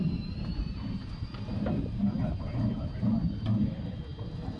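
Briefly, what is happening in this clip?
Electric deck fishing winch (Alvey Reefmaster) whining steadily as it hauls a line up from the bottom, over a low machinery rumble, with a few short knocks of fish being handled on the box lids.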